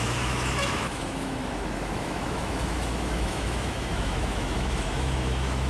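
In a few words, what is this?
truck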